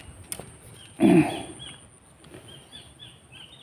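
Small birds chirping in a quick series of short, high notes repeated throughout, with a brief louder, lower sound a little over a second in.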